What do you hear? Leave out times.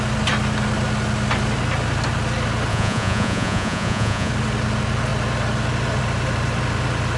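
Backhoe loader's diesel engine idling steadily, with rain hissing down and a few sharp clanks.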